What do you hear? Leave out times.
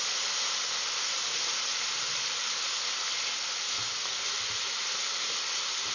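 Streaky bacon rashers frying in a non-stick frying pan: a steady, even sizzle.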